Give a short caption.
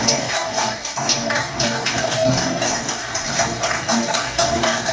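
A large crowd cheering and applauding, heard through a television's speaker.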